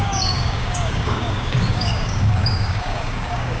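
Basketball bouncing on a wooden gym floor during play, with short high squeaks of sneakers and players' voices.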